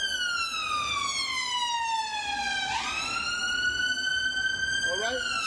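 Emergency vehicle siren wailing loud: its pitch falls slowly, swoops back up about two and a half seconds in, climbs for two seconds, then starts falling again near the end.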